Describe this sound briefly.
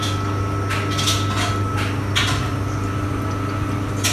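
Tumble dryer running with a steady low hum, with about five short, sharp knocks scattered unevenly through it.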